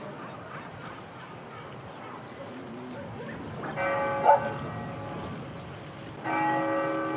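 Church bell struck twice, about four seconds in and again some two and a half seconds later, each stroke ringing on and dying away. A brief loud sound cuts in just after the first stroke, over faint background ambience.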